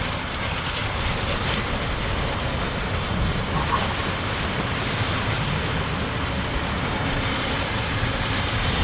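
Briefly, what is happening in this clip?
15-inch gauge miniature railway train running: a steady rumble and hiss that gets gradually louder.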